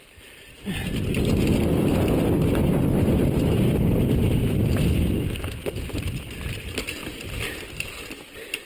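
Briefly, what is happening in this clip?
Chumba VF2 mountain bike ridden fast on a dirt singletrack: the chain and drivetrain rattle and click over the bumps as the tyres run on the trail.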